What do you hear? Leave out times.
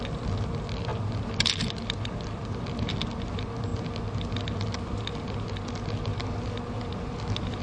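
Wind noise and road rumble on a camera riding along on a moving bicycle on a paved trail: a steady low rumble with several brief hissy gusts.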